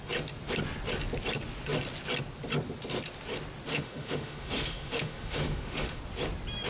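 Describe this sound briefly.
Heavy plastic dragsheet of a truck bed cargo unloader being rolled up onto its roller bar.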